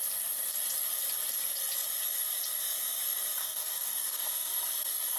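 Kitchen faucet running steadily into a stainless steel sink as a makeup sponge is rinsed and squeezed under the stream.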